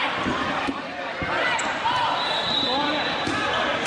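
Dodgeballs striking and bouncing on a hardwood gym floor, with a few sharp smacks, the clearest about a second and one and a half seconds in, over the general din of players in an echoing gym.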